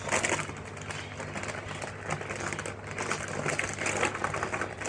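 A plastic bag of flour crinkling as it is handled and shaken to sprinkle flour onto a countertop, with hands working dough. It makes a run of irregular crackles and soft taps.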